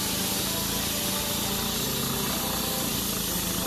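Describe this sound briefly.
Walk-behind concrete saw cutting a wet concrete slab: its engine runs steadily under load while the water-cooled diamond blade grinds through the concrete without a break.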